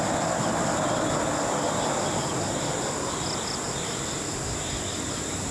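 Dusk insects chirring: a steady high-pitched trill with a pulsing chirp beneath it, over a wash of distant low noise that eases off about halfway through.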